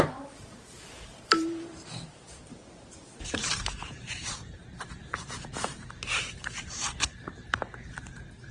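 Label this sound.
plastic pouch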